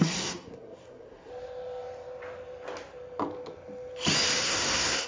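Makita cordless drill driving a screw into a plywood block, in short bursts: a brief one just after the start and a louder one of about a second near the middle, its motor whine rising as it spins up. A faint steady hum runs underneath.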